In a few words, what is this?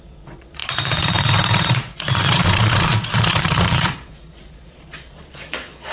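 power tool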